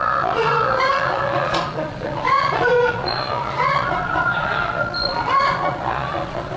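Chickens clucking, short pitched calls repeating about once a second.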